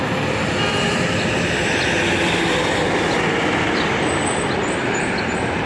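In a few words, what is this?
road traffic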